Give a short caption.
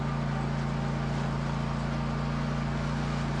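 Husqvarna MZ52 zero-turn mower's engine running steadily as the mower drives along, a constant low drone.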